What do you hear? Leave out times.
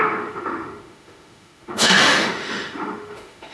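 A man breathing hard under exertion.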